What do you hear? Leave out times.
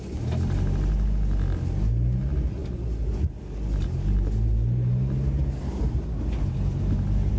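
VW T4 Transporter van's engine and road noise, heard inside the cab while driving.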